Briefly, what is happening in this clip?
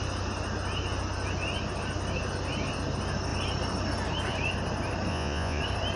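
Night insects, crickets among them, chirping in a steady outdoor chorus: a fast, even high pulsing with a slower repeating chirp beneath it, over a low steady hum.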